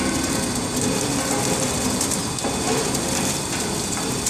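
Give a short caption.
Tulip bulb grading machine running with a steady hum.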